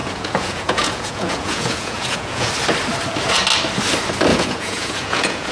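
Hands fitting a rubber air intake duct onto an engine's throttle body: rustling and rubbing of rubber and plastic, with irregular sharp clicks and knocks, the loudest a little past the middle.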